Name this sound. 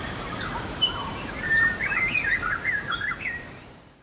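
birds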